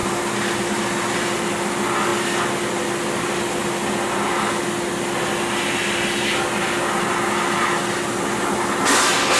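Steel-shot blast cabinet nozzle blasting a cast waffle iron, a loud steady hiss of air and shot with a steady hum underneath. Near the end it briefly surges louder.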